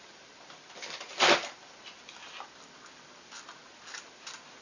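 Hands handling tools and parts on a workbench: a brief rustling clatter about one and a half seconds in, then a few light clicks.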